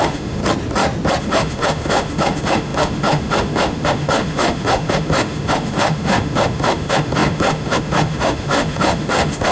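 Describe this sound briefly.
Micron 08 fineliner pen hatching shading lines on textured drawing paper.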